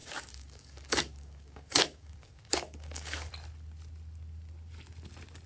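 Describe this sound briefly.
Hands kneading and pressing thick, glossy glitter slime: wet squishing with irregular sharp pops and crackles as air pockets in the slime are squeezed out.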